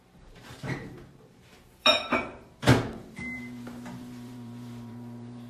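Microwave oven being loaded and started: a few sharp clattering knocks and a door shutting about two to three seconds in, a short keypad beep, then the oven running with a steady low hum as it heats butter to melt it.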